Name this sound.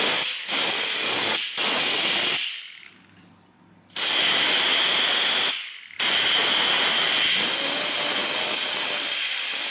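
air blow gun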